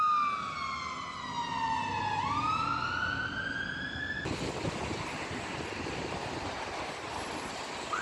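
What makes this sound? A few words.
fire engine siren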